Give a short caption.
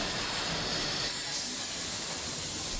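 MX700-1200 vacuum forming machine running.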